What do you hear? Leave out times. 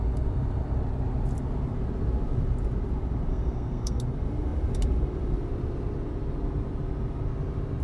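McLaren twin-turbo V8 heard from inside the cabin, running at low revs with steady road and tyre rumble.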